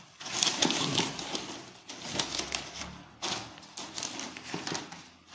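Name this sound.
handling noise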